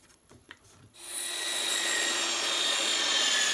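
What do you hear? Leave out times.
Rubbing and a few knocks as pieces are shifted on the bench.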